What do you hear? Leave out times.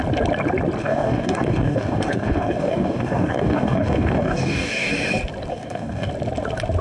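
Steady muffled underwater rumble heard through a camera's waterproof housing.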